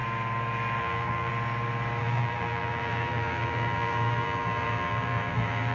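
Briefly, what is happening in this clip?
Paramotor in flight: the Vittorazi EOS 150 single-cylinder two-stroke engine and its propeller running at a steady pitch.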